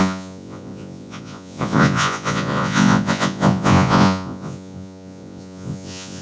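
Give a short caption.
Unboxing handling noise: a cardboard box and its packaging rustled and set down, with irregular clicks and knocks as two 18650 lithium-ion cells are handled and fitted into a plastic two-bay battery charger.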